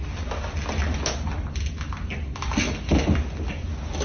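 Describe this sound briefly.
Rustling and scraping of a ripple rug's carpet layers as kittens pounce and scramble over and under it.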